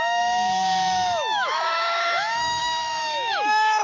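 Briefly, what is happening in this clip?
Spectators cheering, with several voices holding long, high-pitched screams that overlap one after another.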